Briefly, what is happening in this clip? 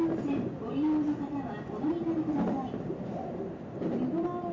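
Electric commuter train running at speed, heard from the front cab: a steady rumble of wheels and running gear.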